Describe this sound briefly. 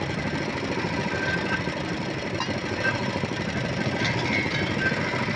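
Engine running steadily with a knocking chug, with a few light clinks of steel utensils.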